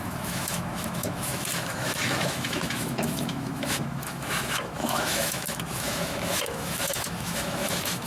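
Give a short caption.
Ratchet clicking in short spurts on the 14 mm alternator mounting bolt.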